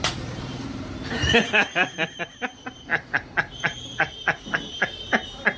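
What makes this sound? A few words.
laughter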